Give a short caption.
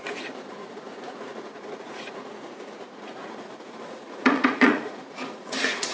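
Steel ladle stirring and scraping dry-roasting dal, peanuts and dried red chillies around an aluminium kadai.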